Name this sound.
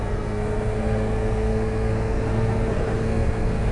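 scooter engine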